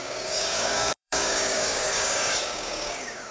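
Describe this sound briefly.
Shop vacuum used as a dust extractor running steadily, with a few sharp clicks.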